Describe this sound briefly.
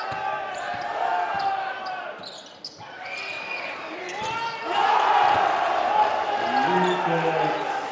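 Live basketball game sound: the ball bouncing on the hardwood court during play.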